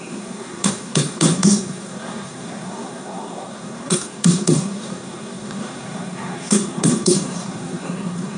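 A stone pestle (ulekan) knocking down on shallots on a wooden cutting board, smashing them, in three quick bursts of three to four hard knocks each, a few seconds apart.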